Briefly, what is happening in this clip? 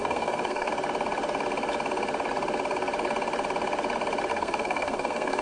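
Film projector running: a steady whirr with a fast, even clatter that does not change.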